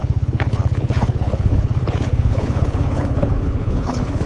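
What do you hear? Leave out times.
Electric enduro motorcycle with a 12 kW MG160A motor riding over rough trail.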